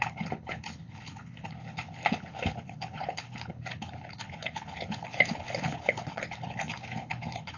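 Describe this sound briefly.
A dog eating from a plastic tub: a continuous run of quick, irregular wet chewing, licking and smacking clicks as it works through chicken, celery and broth-soaked brown rice.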